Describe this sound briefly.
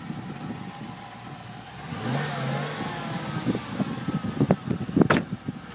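Dodge Charger's HEMI V8 idling with a low rumble.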